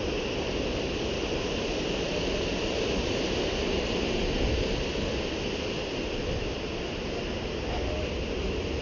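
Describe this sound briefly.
Waterfall rushing, a steady roar of falling water that grows gradually louder as it draws nearer.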